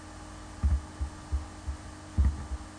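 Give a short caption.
Irregular dull low thumps over a steady low electrical hum.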